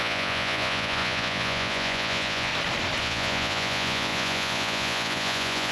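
Steady rushing of a waterfall cascading into a pool, cutting in abruptly just after the start.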